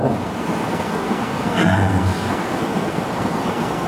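Steady even hiss of background noise, with a brief faint voice about two seconds in.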